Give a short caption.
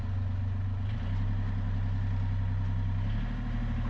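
Sailing yacht's engine running steadily while motoring in a calm. Its pitch steps to a new level a few times.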